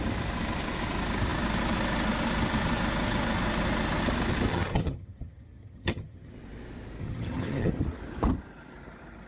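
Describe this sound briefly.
Kia Bongo truck's diesel engine idling steadily, heard close up with the engine bay open.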